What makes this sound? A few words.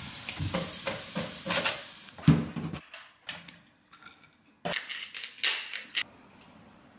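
baking tray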